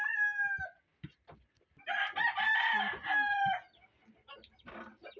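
A rooster crowing twice: the end of one crow, falling in pitch, about a second in, then a full crow of nearly two seconds.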